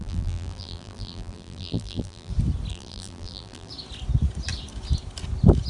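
A bird chirping over and over in short falling notes, about two or three a second, over irregular low rumbling bumps, the loudest a little before the end.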